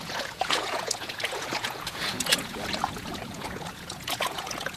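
Small waves lapping and splashing against a boat hull, a quiet irregular patter of water with scattered faint clicks.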